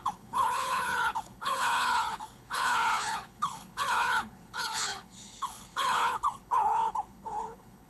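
Newborn baby crying in a run of wails about a second each, one after another, growing shorter and weaker until they stop about seven seconds in.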